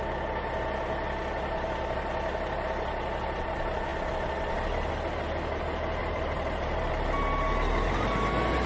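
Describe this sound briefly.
Heavy truck engine sound, dubbed over a toy truck.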